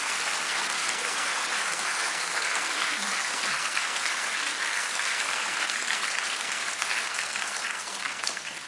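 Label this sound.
audience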